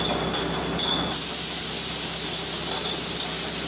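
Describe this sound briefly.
Isobaric beer bottle filler-capper running: steady motor hum and chain-conveyor rattle, with glass bottles clinking against each other.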